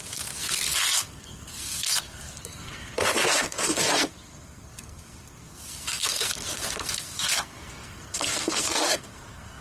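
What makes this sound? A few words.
trowel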